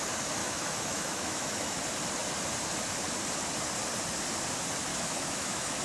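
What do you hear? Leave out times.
Waterfall cascading over rocks.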